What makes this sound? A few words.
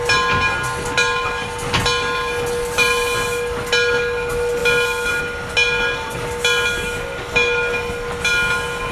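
locomotive bell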